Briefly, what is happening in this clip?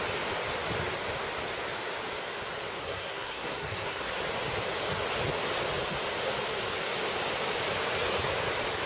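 Sea surf breaking and washing up the beach in slow swells, with wind gusting on the microphone.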